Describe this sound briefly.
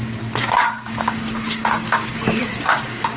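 Schnauzers eating kibble from a plastic slow-feeder bowl: a run of irregular clicks and clatters as the food is crunched and the bowl knocks about on the hardwood floor, over a steady low hum.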